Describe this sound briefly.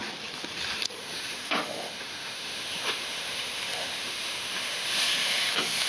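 Burger patties, sausages, peppers and onions sizzling on a barbecue grill: a steady frying hiss with scattered sharp pops and clicks.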